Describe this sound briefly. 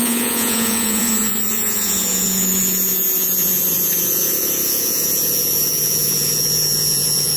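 Brushed universal motor of the washing-machine type running under a triac speed controller.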